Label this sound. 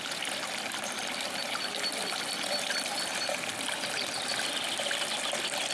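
water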